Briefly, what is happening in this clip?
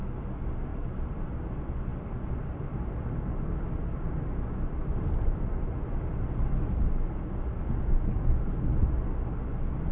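Steady road noise from a car being driven.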